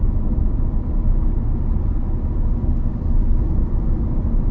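Steady low rumble of a car's road and engine noise heard from inside the cabin while cruising on a highway.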